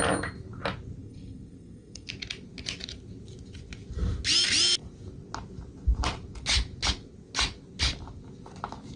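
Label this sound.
electric screwdriver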